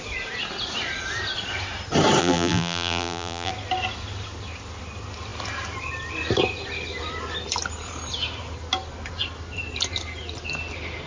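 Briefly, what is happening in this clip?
Small birds chirping in the background.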